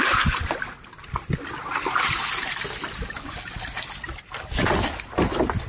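Water splashing and trickling, with a few sharp knocks about four and a half to five and a half seconds in.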